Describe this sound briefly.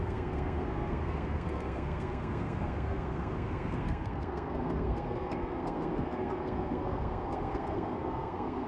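Steady rumble of road traffic crossing the highway bridge overhead.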